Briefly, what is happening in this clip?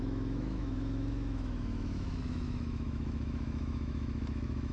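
KTM 1090 Adventure's V-twin engine running under way, its note wavering slightly with the throttle.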